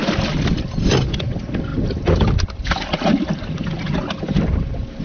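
Wind rumbling on the microphone aboard a bass boat, broken by several sharp knocks and clunks of gear being handled on the deck; the loudest comes a little past the middle.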